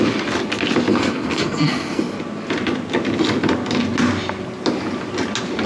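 Scattered small clicks and knocks of a screwdriver turning screws and of bolts and nuts against the sheet-steel sandblast cabinet as its window frame is screwed down.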